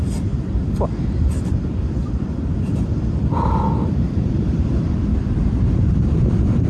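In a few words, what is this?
breathing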